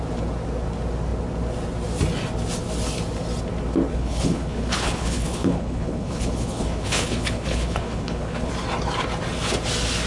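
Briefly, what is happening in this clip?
Cardboard gatefold LP jacket handled on a table: scattered soft knocks and rustles as it is turned, tapped and opened out flat.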